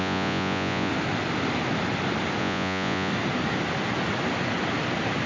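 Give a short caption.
Waterfall cascading over rock slabs: a steady, loud rush of white water with no change in level.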